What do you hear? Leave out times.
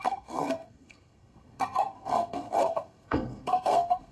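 Metal spoon scraping and clinking against a tin can as condensed cream of chicken soup is spooned out: irregular runs of short, ringing clinks.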